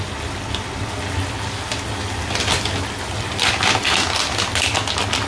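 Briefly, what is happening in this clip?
Chicken adobo simmering and sizzling in its dark sauce in a frying pan: a steady bubbling crackle.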